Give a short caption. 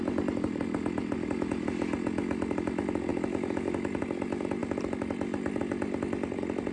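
Gas chainsaw cutting into a spruce trunk, its engine running steadily at full throttle under load.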